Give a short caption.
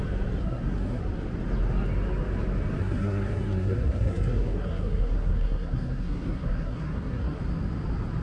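Outdoor street ambience with a steady low rumble and no distinct events.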